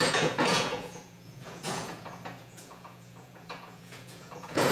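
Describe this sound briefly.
Kitchen clatter as a glass baking dish is brought to a gas stove's oven and the oven door is worked.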